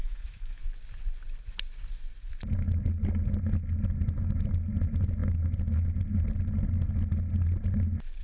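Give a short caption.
Mountain bike rolling fast down a dirt singletrack: wind buffets the camera microphone in a steady low rumble, with tyre noise and sharp knocks and rattles as the bike hits bumps and roots.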